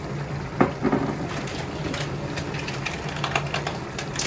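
Tomato pizza sauce being cooked in a pot on the stove: a sharp knock about a second in, then a run of irregular light clicks and ticks.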